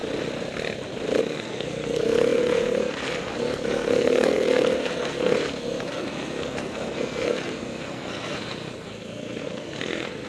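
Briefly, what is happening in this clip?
Off-road dirt bike engine running beneath the rider, rising and falling with the throttle as it climbs a rough grassy forest trail.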